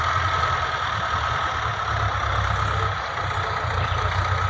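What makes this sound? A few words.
tractor engine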